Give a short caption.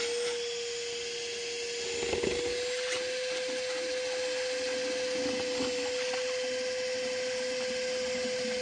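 Ridgid 18V cordless 9-gallon wet/dry shop vac (HDO918) starting up and running at a steady high whine while its hose sucks water out of a bucket.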